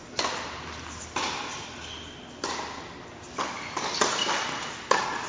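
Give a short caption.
A tennis rally.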